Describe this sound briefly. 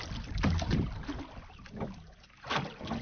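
Wind buffeting the microphone and water slapping against the hull of a small outrigger boat, in uneven gusts and splashes.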